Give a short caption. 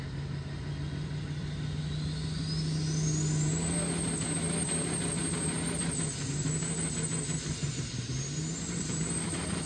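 Semi-truck diesel engines at full load pulling a sled.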